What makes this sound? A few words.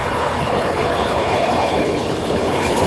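electric train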